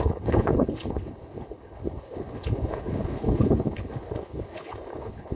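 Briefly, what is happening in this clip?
Wind buffeting the microphone in a low rumble, over the rustling and knocking of a fishing net being hauled by hand over the side of a small boat, with a few louder handling bursts.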